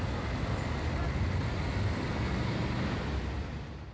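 City street ambience: a steady low rumble of road traffic under a wash of urban noise, fading out toward the end.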